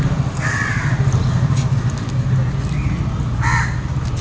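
Crows cawing, about five short calls spread through a few seconds, over a steady low hum.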